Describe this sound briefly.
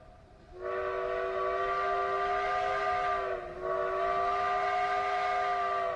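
Steam locomotive's chime whistle sounding a chord of several notes in repeated blasts. Two softer, swelling toots come first.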